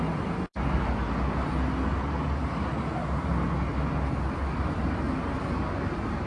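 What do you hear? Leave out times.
Steady distant city traffic noise.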